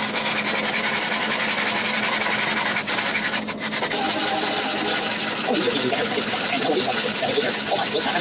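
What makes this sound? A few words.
sandpaper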